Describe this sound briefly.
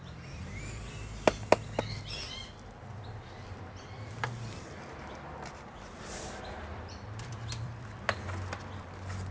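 Snap-fit clips of a Dell Inspiron laptop's bottom cover popping loose as the cover is pried off: a string of sharp, separate clicks, some in quick pairs.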